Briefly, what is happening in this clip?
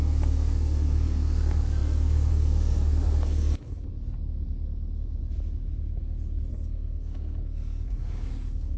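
Steady low rumble of a car heard from inside the cabin, its engine running.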